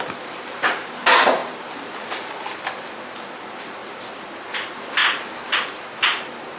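Kitchen noise: a string of sharp knocks and clunks of household clatter, the loudest about a second in, then five quicker ones about half a second apart in the second half.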